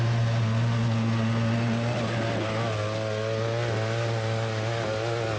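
Side-by-side UTV engine from the 900cc class revving hard as it climbs a rocky hill, its pitch rising and falling with the throttle over a steady low drone.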